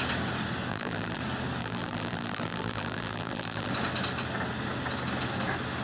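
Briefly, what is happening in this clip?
Hitachi Zaxis hydraulic excavators' diesel engines running steadily.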